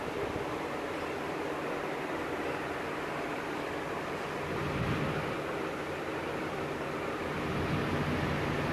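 Steady rushing workshop noise, with a low hum that grows slightly louder near the end.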